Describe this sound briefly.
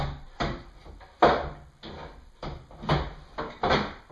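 A solid walnut table leaf being lowered and fitted into an extended pedestal table, giving a string of wooden knocks and thuds as it is seated between the table halves.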